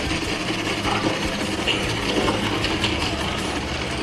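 Electric ice shaving machine running steadily, its motor turning and shaving ice into a bowl held under the chute.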